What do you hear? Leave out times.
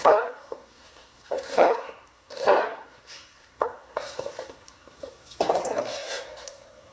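Chef's knife slicing potatoes and an onion on a wooden cutting board.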